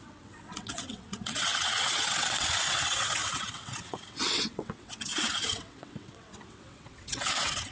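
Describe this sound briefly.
Toy double-sided stunt RC car's small geared electric motors whirring in repeated bursts as it drives, spins and flips on asphalt.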